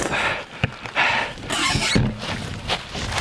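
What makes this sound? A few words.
human breathing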